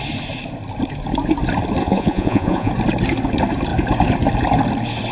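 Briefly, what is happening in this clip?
Underwater scuba breathing through a regulator.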